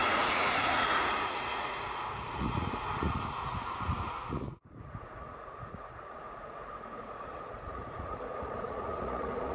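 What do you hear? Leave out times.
Locomotive-hauled passenger train passing through a station: wheel and rail noise.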